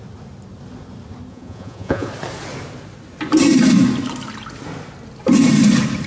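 American Standard Washbrook urinal (1.0 gpf) flushing: quiet at first, then water starts rushing into the bowl about one and a half seconds in, coming in loud surges that each fade off, three of them in the second half.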